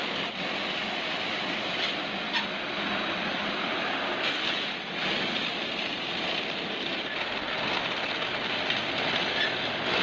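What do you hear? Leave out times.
Homemade wood rod rounding machine running steadily. Its electric motor drives the spinning cutter head by a belt while wooden sticks are fed through and shaved round, with a few faint clicks.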